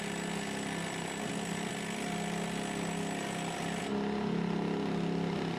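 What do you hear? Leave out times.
Engine of work machinery running steadily throughout.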